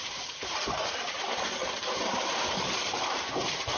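Latex modelling balloons being handled: irregular light rubs and squeaks as a long white 260 balloon is twisted and wrapped around an inflated balloon dog.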